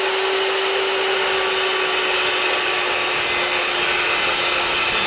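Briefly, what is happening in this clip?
Evolution S355MCS 14-inch metal-cutting chop saw's motor switched on.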